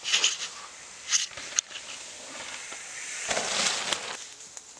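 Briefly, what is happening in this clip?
Dry fallen leaves and dirt crackling and rustling under a downhill mountain bike's tyres, with scattered sharp clicks and rattles from the bike.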